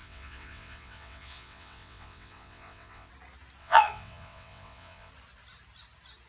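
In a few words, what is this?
dog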